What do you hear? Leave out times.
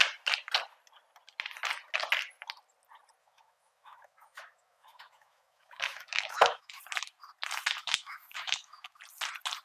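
Paint roller working wet epoxy coating on a concrete floor.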